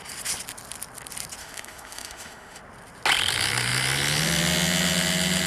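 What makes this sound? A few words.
quadcopter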